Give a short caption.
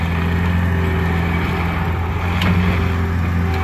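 Bobcat T66 compact track loader's 2.4-litre four-cylinder turbo diesel running steadily, with a hydraulic whine, as the machine works its bucket and turns on its tracks.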